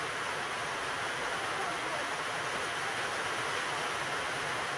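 Steady, even rushing noise with no distinct knocks or clicks.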